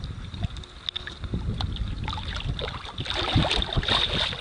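Water lapping and sloshing against the hull of a small fishing boat, with wind rumbling on the microphone; a sharp knock sounds about a second in, and the sloshing grows louder after about three seconds.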